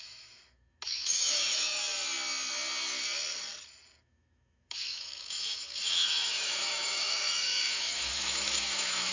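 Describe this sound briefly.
A small electric power tool's motor running under load, its pitch wavering as it bears on the work.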